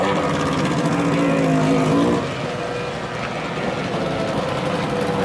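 Two-stroke racing outboard motor on a small hydroplane running, its pitch wavering up and down. About two and a half seconds in it drops to a quieter, steadier note.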